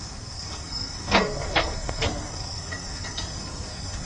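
Insects chirring steadily in the background. A few light metallic knocks come between about one and a half and two and a quarter seconds in, as the center pin and mount of the clamp-on snow blade are handled.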